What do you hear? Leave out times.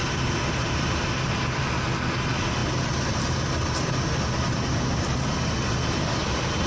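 Steady low mechanical hum of machinery running, unbroken and even in level.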